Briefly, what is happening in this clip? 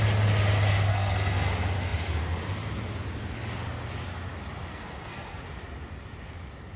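Lockheed KC-130J Hercules's four turboprop engines with six-bladed propellers flying low overhead on approach.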